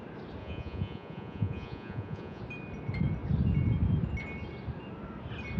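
Light tinkling of chime-like ringing: short high notes at several different pitches, scattered throughout. A low rumbling handling noise from about three seconds in is the loudest part.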